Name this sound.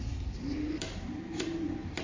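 pigeon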